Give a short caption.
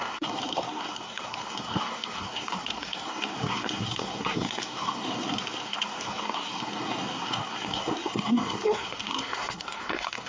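Underwater sound picked up by a camera in a waterproof housing while snorkelers swim nearby: a muffled, steady hiss with scattered sharp clicks and pops at an irregular pace.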